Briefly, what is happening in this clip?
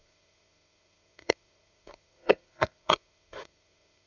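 Irregular short clicks and knocks, about a dozen.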